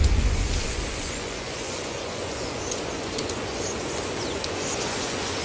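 Outdoor ambience under a flock of starlings: a steady hiss with a few faint, high bird chirps, after a low rush that sets in at the start and dies away over about a second.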